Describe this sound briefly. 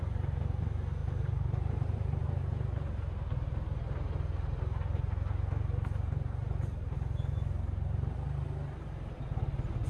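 Concrete mixer truck's diesel engine running close by.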